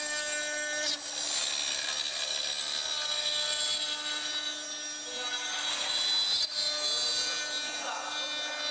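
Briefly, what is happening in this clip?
Spindle of a 4-axis CNC router running, its cutter carving a wooden workpiece turning on the rotary axis: a steady whine of several tones over cutting hiss.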